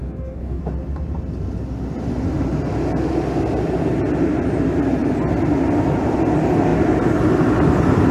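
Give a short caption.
2022 Toyota Tundra pickup driving along a dirt trail and passing close by.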